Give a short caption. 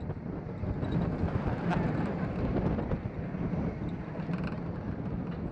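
Roller coaster ride heard from on board: the train rumbling along the track with wind noise on the microphone, swelling and easing several times, with a few sharp clicks.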